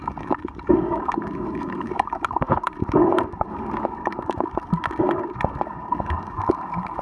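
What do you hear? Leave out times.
Underwater sound on a coral reef: a steady crackle of sharp clicks over muffled water movement.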